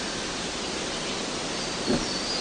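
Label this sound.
bird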